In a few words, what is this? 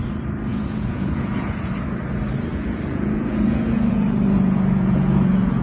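boat motor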